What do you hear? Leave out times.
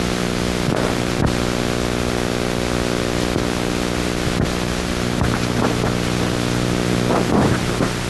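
A dense run of clicks and crackles.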